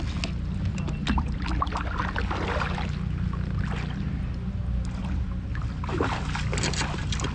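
Water sloshing and trickling around a kayak, with scattered light clicks and knocks over a steady low rumble.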